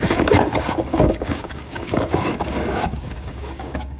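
Cardboard mailer box being opened by hand: a few sharp scrapes and knocks as the lid and tuck flap are pulled free in the first second and a half, then softer cardboard rubbing that dies away.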